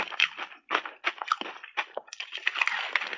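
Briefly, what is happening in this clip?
Close-miked crunching and chewing of frozen layered ice with berries, matcha and milk: dense crackling bites that break off in short pauses between mouthfuls.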